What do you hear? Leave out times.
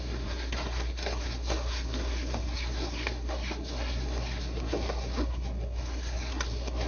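Spoon stirring sugar into a pot of cooking cherry jam, scraping steadily around the pan with a few light knocks, over a steady low hum.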